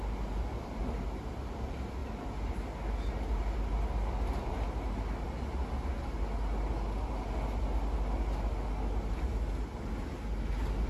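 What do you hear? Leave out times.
Steady rumble of a Pesa EN97 electric multiple unit heard from inside the carriage as it runs along the track, wheels on the rails giving a deep, even running noise.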